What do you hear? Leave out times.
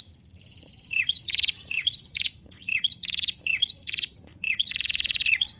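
Ashy tailorbird calling.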